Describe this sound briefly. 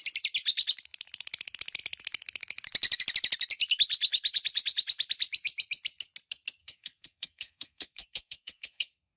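Female lovebird calling in long runs of rapid, evenly repeated high chirps.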